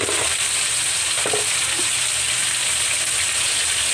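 Shrimp frying in margarine and garlic in a hot wok: a steady sizzling hiss, with a few faint clicks near the start and again about one and a half seconds in.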